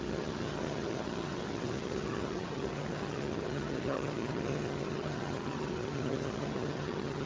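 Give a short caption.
Steady rushing noise with a low steady hum underneath, holding even throughout with no distinct knocks or calls.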